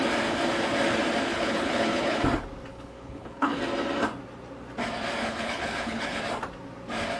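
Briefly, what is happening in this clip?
Powered tender lift motor hoisting the tender.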